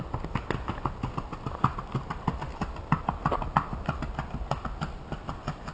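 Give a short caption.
Hoofbeats of a Missouri Fox Trotter filly gaiting on a paved road, a quick, even run of clip-clops.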